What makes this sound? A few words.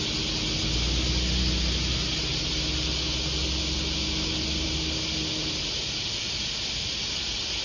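road traffic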